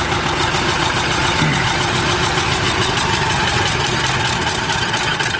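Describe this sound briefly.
Fortschritt T174-2 wheeled excavator's diesel engine idling steadily.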